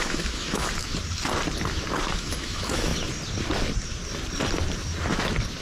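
Footsteps on a dirt road surfaced with loose stones, at a steady walking pace of about three steps every two seconds.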